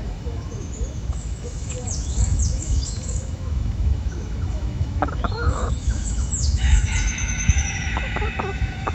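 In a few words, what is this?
chicken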